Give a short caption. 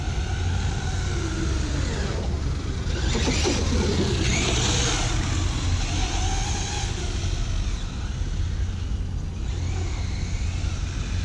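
Electric RC monster truck's motor and drivetrain whining, rising and falling in pitch as it speeds up and slows down around the deck. Under it runs a steady low rumble.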